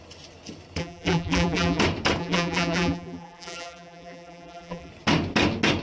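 Garlic cloves being struck hard to crush them on the stove, a run of about eight quick knocks at roughly four a second. After a pause, a second run of knocks comes near the end.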